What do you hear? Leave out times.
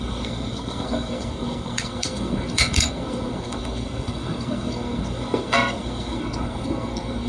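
Light metallic clicks and clinks of guitar strings against the steel bridge of a Squier Affinity Stratocaster as stuck old strings are worked out of their holes.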